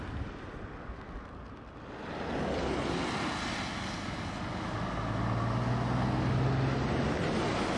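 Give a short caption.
Lorries driving past on a wet road: the hiss of tyres on wet tarmac, with the steady note of heavy diesel engines.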